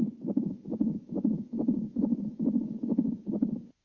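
An unborn baby's heartbeat: a fast, regular pulse of about four beats a second. It stops just before the end.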